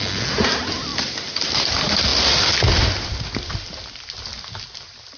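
A grand fir falling: crackling of wood and branches, a rising rush as the crown sweeps through the snow-laden neighbouring trees, and one heavy thud as the trunk hits the ground about two and a half seconds in, followed by a fading hiss of snow and debris coming down. A short voiced call comes right at the end.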